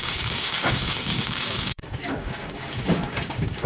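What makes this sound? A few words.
welder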